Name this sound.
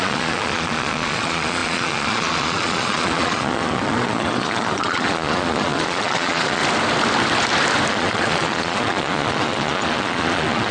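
pool water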